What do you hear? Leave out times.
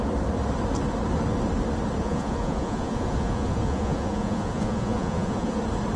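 Steady road noise and engine hum of a car cruising at a constant speed.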